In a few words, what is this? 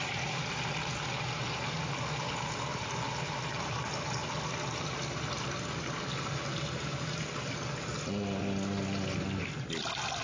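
water tap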